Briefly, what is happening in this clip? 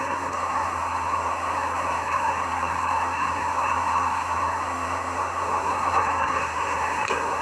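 Snowmobile engine running steadily while towing a snow groomer, with its pitch shifting slightly now and then.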